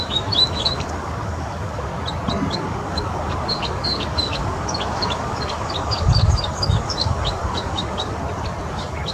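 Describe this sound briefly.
Red crossbill singing: phrases of quick, high chirps and short trills, repeated with brief pauses.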